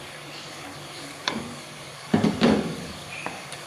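Chilli paste sizzling as it fries in hot oil while a wooden spatula stirs in sugar, salt and stock powder. Sharp scrapes and knocks of the spatula against the pan come once about a third of the way in and in a louder cluster just past halfway.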